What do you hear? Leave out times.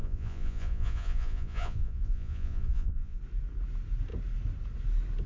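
Steady low rumble of a pickup truck driving over a sandy dirt trail, with wind buffeting the microphone.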